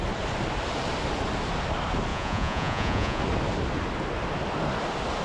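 Ocean surf surging and breaking against a rock ledge in a steady wash, with wind buffeting the microphone.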